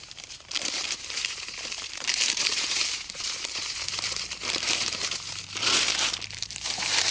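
Plastic packet of dry groundbait crinkling in the hands as it is opened and emptied into a bait bucket, in irregular bursts of rustling that are loudest about two and a half seconds in and again near six seconds.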